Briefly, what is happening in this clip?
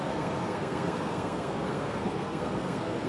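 Steady, muffled airport rumble and hiss heard from behind terminal glass, with no distinct events.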